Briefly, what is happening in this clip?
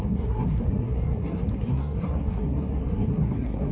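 Cabin noise of a Bombardier Electrostar Class 387 electric multiple unit running at line speed: a steady low rumble of wheels on rail and body vibration.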